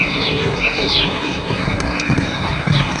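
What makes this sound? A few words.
horse hooves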